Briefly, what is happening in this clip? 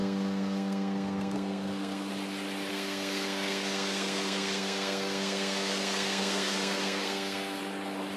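Boat outboard motor running at a steady speed under way, its even engine tone mixed with rushing wind and water.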